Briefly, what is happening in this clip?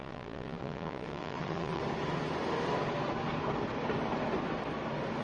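Vehicles pulling away, heard from inside a car following a streetcar.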